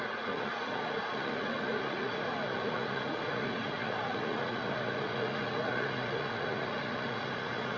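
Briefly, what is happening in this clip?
Galaxy radio receiver putting out steady band static with faint, garbled distant voices under it, as the channel is left open between calls.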